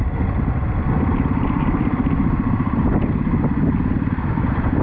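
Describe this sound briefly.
Motorcycle engine running steadily on the move, under a rushing hiss.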